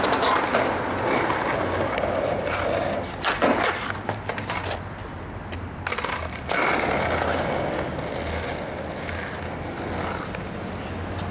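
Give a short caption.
Skateboard wheels rolling on street pavement, the rolling noise swelling and fading as the board passes several times, with sharp clacks and slaps of the board hitting the ground in between.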